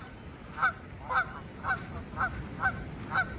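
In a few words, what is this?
goose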